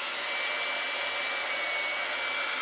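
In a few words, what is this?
hair dryer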